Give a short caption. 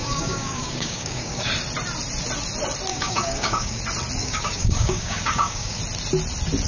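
Chicken pieces sizzling on a wire grill over wood embers, a steady hiss.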